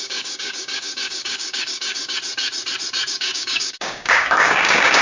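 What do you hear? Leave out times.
Broad black marker scribbling on paper, rapid back-and-forth rubbing strokes filling in a dark area.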